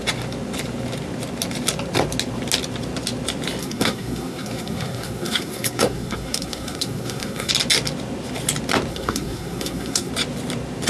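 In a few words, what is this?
trading cards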